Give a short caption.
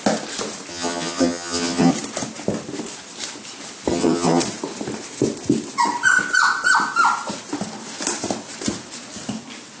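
Four-week-old Doberman Pinscher puppies feeding: a steady patter of small clicks and ticks.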